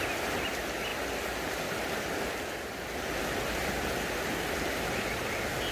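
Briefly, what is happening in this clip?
Shallow creek running over rocks: a steady rush of riffle water.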